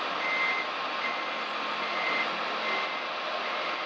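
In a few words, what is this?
reversing beeper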